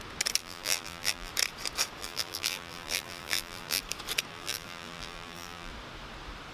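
Small hand-twisted pepper grinder grinding black pepper over raw chicken: a quick run of ratcheting clicks, several a second, that stops about four and a half seconds in.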